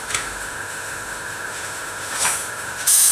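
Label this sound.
airbrush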